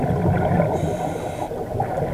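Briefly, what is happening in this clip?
Scuba diver breathing underwater through a regulator.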